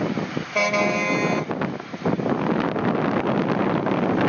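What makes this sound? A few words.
truck air horn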